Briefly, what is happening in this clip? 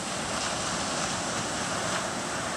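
Ocean surf: a continuous rushing wash of waves.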